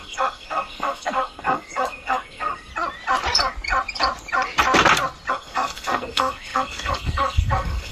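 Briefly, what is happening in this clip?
Domestic fowl calling.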